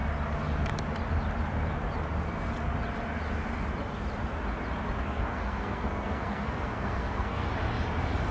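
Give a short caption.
Distant Boeing 737-800 on approach to land.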